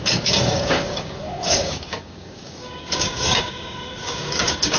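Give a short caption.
Light metallic clicks and clinks, scattered and irregular, as a long flat steel bar is handled and slid against the motor housing and the wooden press plate.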